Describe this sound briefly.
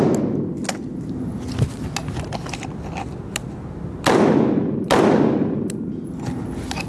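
Rifle fired in six pairs of quick shots (double taps).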